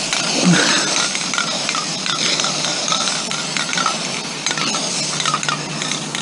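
Aerosol spray paint can spraying with a steady hiss, with scattered clicks and rattles from the can. The hiss cuts off near the end.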